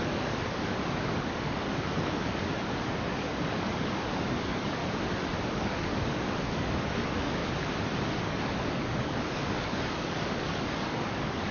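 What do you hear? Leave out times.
Ocean surf washing steadily onto a beach.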